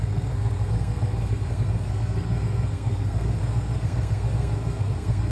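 Engine on a Holley 4160 four-barrel carburetor idling warm with the choke open, a steady low running sound. Idle vacuum is buzzing between 13 and 14 inches.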